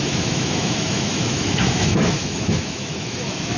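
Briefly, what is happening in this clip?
R142 subway car running in the tunnel, heard from inside the car: a steady rumble, with about five sharp wheel clacks over the rail joints.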